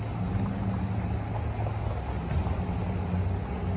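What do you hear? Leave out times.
Fire engine's diesel engine running and growing louder as the truck pulls out.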